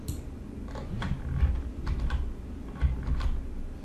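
Computer keyboard keys clicking: an irregular run of a dozen or so keystrokes, with a few duller thuds among them.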